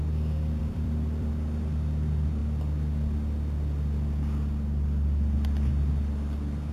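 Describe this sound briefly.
Steady low mechanical hum with several fixed tones.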